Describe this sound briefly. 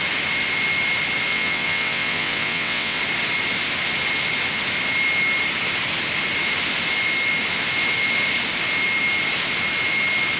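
Large power-plant engine running steadily on a test run, a loud unchanging engine-room noise with a high steady whine over it.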